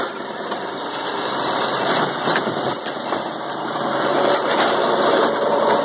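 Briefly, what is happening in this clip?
Eppler tri-spindle paper core cutter running automatically, cutting paper tubes into cores.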